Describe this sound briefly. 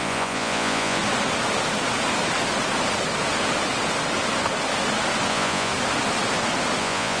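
River rapids rushing over rocks: a steady, unbroken rush of white water.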